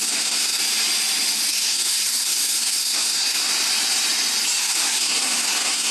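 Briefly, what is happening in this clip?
CNC plasma cutting torch cutting a steel H-beam.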